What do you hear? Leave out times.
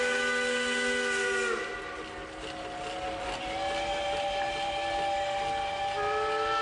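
Train-type chime steam whistle on an antique steam traction engine, sounding a chord of several notes.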